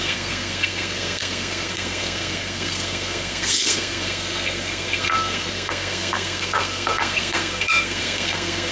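Metal spoon scraping and clinking against a ceramic bowl while scooping up the last of a rice-and-egg dish: light clinks, some ringing briefly, scattered at first and coming thicker in the second half. A short breathy noise about four seconds in.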